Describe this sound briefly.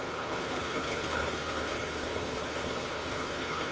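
Small petrol lawn-mower engine running steadily.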